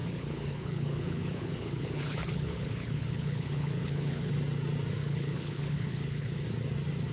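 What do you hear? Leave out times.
Steady low rumble, like a running engine, with a few faint light clicks.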